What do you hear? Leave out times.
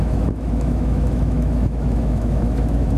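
Hotchkiss M201 jeep's four-cylinder side-valve engine running steadily on the move, heard from the driver's seat over a constant low road and wind rumble.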